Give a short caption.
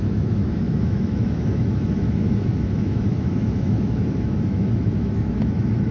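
Cabin noise inside a Boeing 787-9 airliner in flight: a steady low rumble of engines and airflow, with faint constant tones above it.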